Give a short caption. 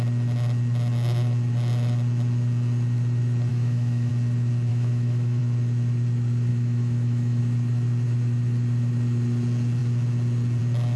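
Cabin noise of an ATR 42-600 turboprop at takeoff power, heard beside the propeller.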